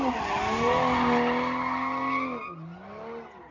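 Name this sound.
drifting car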